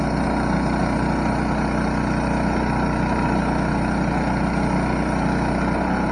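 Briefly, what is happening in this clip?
Hudson Little Oscar band sawmill sawing through a red oak log: its small gasoline engine runs steadily under load while the band blade cuts along the length of the log.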